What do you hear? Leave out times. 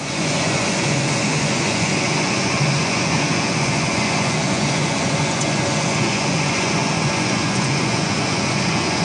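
Multi-wire copper wire drawing machine with in-line annealer running: a loud, steady mechanical drone and whir that never breaks.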